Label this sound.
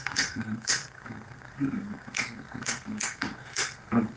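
finger snap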